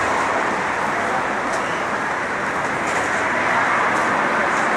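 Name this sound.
traffic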